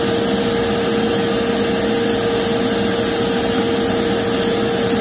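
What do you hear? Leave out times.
Bandsaw running steadily with an even hum, its blade slicing through a round section of log.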